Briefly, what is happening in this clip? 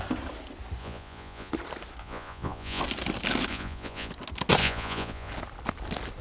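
Camping gear being handled and set down: scattered rustling of fabric and bags, light thuds and clinks.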